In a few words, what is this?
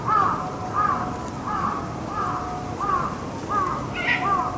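animal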